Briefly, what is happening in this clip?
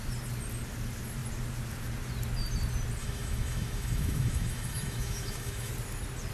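Knobbly bicycle tyres rolling over a fine gravel path.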